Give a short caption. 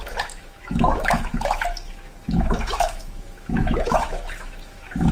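Coolant gurgling and bubbling as it drains from a spill-free bleeder funnel into a car's cooling system, in irregular glugs, as trapped air burps up through the funnel while the system fills.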